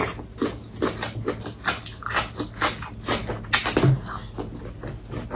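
A person chewing food close to the microphone: a faint, irregular run of small mouth clicks and smacks, a few a second.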